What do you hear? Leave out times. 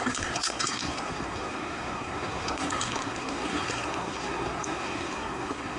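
Small waves lapping steadily against a concrete bank.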